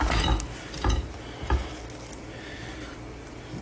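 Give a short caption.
Large kitchen knife crunching through a toasted sandwich with a crisp, browned cheddar crust and knocking against a wooden cutting board.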